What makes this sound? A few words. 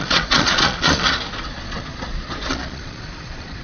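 knocks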